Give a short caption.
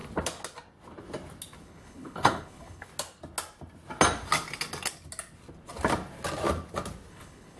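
Thin tin-can mould being torn and peeled off a cast aluminium slug clamped in a steel bench vise: irregular metallic clinks, rattles and scraping of sheet tin and pliers, busiest in two spells with a quieter stretch between them.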